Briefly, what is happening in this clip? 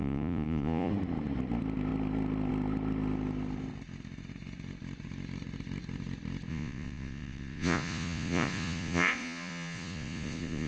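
Kawasaki Z800 inline-four held at high revs during a burnout.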